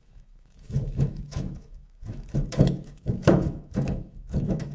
wheelbarrow push on bumpy ground no dirt just clean rattle- steady and more random
recorded with Sony PCM-D50, Tascam DAP1 DAT with AT835 stereo mic, or Zoom H2
bumpy, random, clean, push, wheelbarrow, just, dirt, rattle, steady, more, no, ground